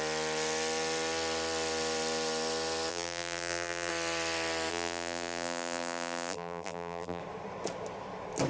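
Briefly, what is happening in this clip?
Handheld power drill running steadily, cutting out spot welds along the steel body seam of a FIAT Dino.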